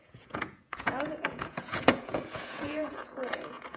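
Stiff clear plastic toy packaging being handled, giving crackles and sharp clicks, the loudest about two seconds in.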